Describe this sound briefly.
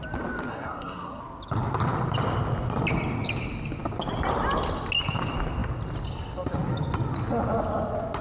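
Indoor volleyball play in a reverberant gym: sharp slaps of the ball being struck by hands at irregular moments, mixed with players' calls and shouts that echo in the hall.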